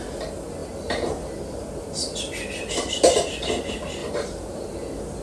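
Kitchenware clattering: scattered metal and dish clinks and knocks, with a quick run of them about one and a half to three seconds in.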